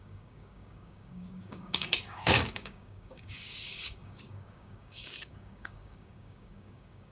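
Clear plastic protective sleeve on a fan makeup brush crinkling and rustling as it is handled and slid over the bristles. There are a few sharp clicks and a loud crackle about two seconds in, then two short rustles and a final click.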